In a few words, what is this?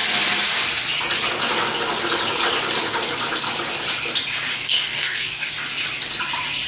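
coolant pump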